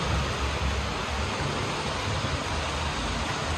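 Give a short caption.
Wet city street in the rain.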